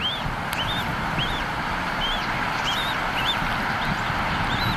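Newly hatched bald eagle chick peeping to beg for food: thin, high chirps that rise and fall, about two a second, over a steady low rush of noise.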